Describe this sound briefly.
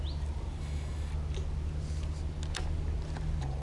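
Fishing tackle being handled on a boat over a low steady hum.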